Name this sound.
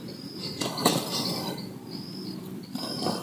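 insect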